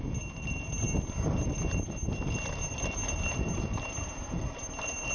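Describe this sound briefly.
Mountain bike rolling fast down a dirt singletrack, a dense rumble and rattle of tyres and frame over the bumpy trail, with a high metallic ringing throughout.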